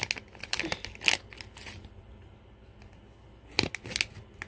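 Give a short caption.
Slime being grabbed and pulled out of a small plastic toy container by hand.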